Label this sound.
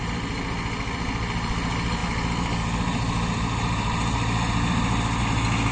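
tractor engine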